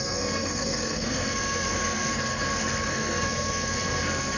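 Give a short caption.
Contour band saw blade cutting a straight line through aluminium plate at 60 m/min.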